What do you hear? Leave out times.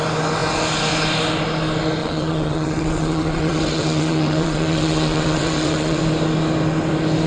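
RFB Fanjet 600 trainer's ducted fan, driven by an Allison 250 turboshaft, running as the aircraft rolls out and taxis.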